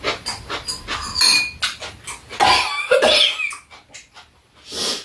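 Eating at the table: metal chopsticks clicking against steel and ceramic dishes, with a louder ringing metallic clink about one and a half seconds in. A little before three seconds in comes a cough in two rough bursts.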